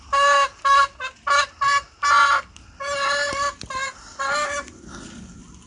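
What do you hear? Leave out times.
Domestic hens calling.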